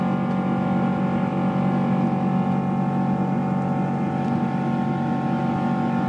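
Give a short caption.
Rolls-Royce Trent 892 engines of a Boeing 777-200ER heard from inside the cabin during the climb after takeoff: a steady loud drone over a rush of air, with several steady hum tones that do not change.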